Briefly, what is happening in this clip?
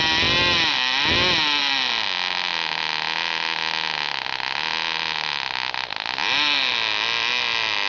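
Cox .049 Black Widow two-stroke glow engine, fitted with a Tarno carburettor, running with its speed rising and falling over and over as the throttle is opened and closed: good throttle response, though it runs a little rich when throttled up, which the owner takes to need more air through the air bleed.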